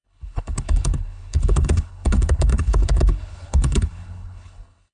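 Computer keyboard typing: an irregular run of quick key clicks that starts about half a second in and stops near the end, with a low hum underneath.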